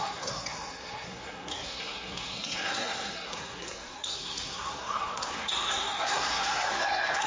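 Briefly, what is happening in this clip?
Players' shouts and calls echoing in a large sports hall, mixed with footsteps and shoe squeaks on a hardwood court and a few sharp knocks.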